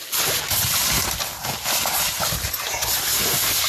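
Fabric storage bags rustling and shifting as they are handled on a seat-back organizer wall, with a few light knocks.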